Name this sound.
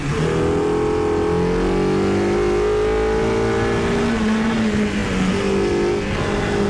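car engine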